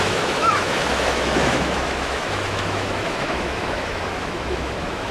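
Small ocean waves breaking over a shallow rocky reef and washing across the flat: a steady rush of surf.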